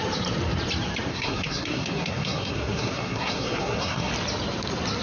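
Outdoor ambience with a bird chirping: a quick run of short, high chirps, about five a second, starting about a second in, then a few scattered chirps later.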